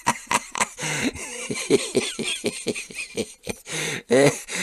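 Plastic-windowed toy box being handled and turned, giving many quick clicks and crackles, with a few brief low voice sounds from the man holding it.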